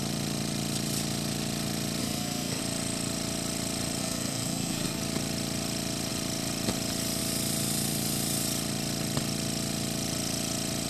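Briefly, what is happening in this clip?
Small electric air pump running steadily, inflating a thin plastic-film balloon.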